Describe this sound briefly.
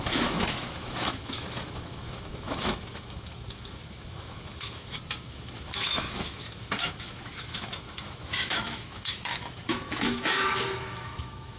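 Stainless steel pot parts being handled: the glass lid lifted off and the perforated pasta insert drawn out, with scattered metal-on-metal clinks and knocks.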